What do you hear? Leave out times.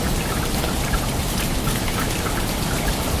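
Steady rain falling onto water: a dense, even patter of many drops splashing.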